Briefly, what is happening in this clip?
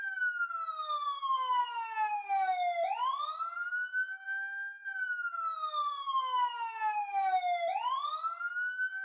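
Fire truck siren wailing: the pitch climbs quickly.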